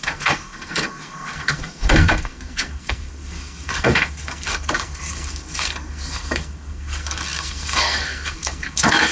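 A house front door being unlatched and opened, heard as a few clicks and knocks, the loudest thud about two seconds in. Near the end comes a burst of handling noise as a flat cardboard box is picked up.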